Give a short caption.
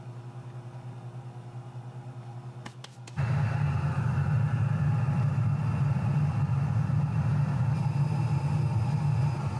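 Light metal clicks and knocks over a steady kitchen hum as a multi-bladed steel cutter is set into rice-cake flour in a steel tray.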